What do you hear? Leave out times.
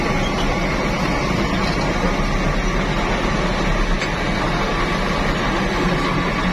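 Heavy tipper truck's diesel engine running steadily while its hydraulic hoist raises the dump body to tip a load of dirt.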